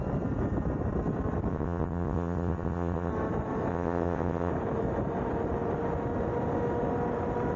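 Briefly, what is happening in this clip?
Two-stroke racing kart engine at full throttle.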